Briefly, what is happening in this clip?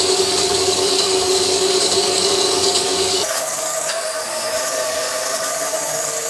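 Angle grinder with a wire cup brush running as a steel bar is fed under it, its pitch shifting as the load changes.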